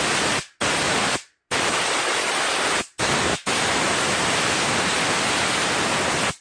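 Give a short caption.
High-pressure compressed air from an air hose blowing over freshly washed revolver parts.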